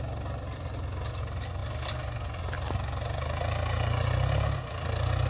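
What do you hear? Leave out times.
Farm tractor's diesel engine running steadily as it pulls a tine cultivator through the soil.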